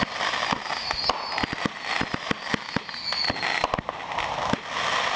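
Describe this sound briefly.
Consumer fireworks going off in a rapid, irregular barrage of bangs and crackle.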